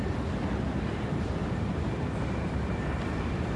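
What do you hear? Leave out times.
Metro escalator running: a steady low mechanical rumble with a faint thin whine over it.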